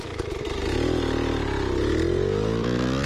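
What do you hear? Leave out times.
Yamaha YZ250 two-stroke dirt bike engine pulling away from a stop and riding a dirt trail, its revs rising and falling again and again as the throttle is worked and the gears go up.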